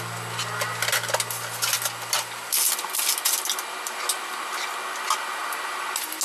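Scattered light clicks and taps of kitchen handling on a wooden cutting board, with a kitchen knife cutting through chikuwa fish cake near the end; one sharper knife tap about five seconds in.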